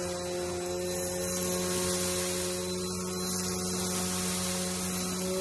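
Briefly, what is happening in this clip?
A vacuum cleaner running on shag carpet.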